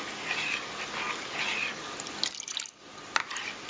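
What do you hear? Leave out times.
Watery molasses mixture being stirred and scooped in a bowl with a stainless steel measuring cup: liquid sloshing and dripping, with sharp clicks of the cup against the bowl, in runs broken by a few brief pauses.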